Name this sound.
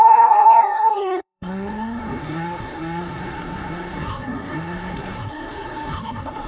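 cat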